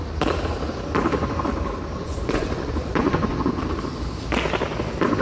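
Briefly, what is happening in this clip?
Handball (frontón a mano) rally: a ball struck by a bare hand and cracking off the concrete front wall.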